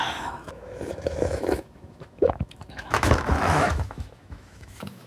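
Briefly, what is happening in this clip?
A person eating close to the microphone: biting, chewing and crunching in short, irregular bursts with brief pauses between them.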